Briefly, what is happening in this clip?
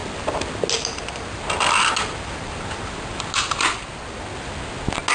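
Scattered short clicks and a brief rustle, close to the microphone, over a low steady hiss; no one speaks.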